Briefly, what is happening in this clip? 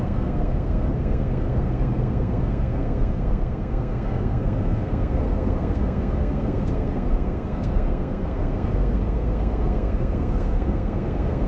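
Steady low road and engine noise of a car driving, heard from inside the cabin.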